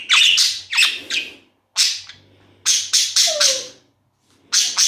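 Budgerigar chattering: quick runs of short, high chirps and squawks, broken by two brief pauses.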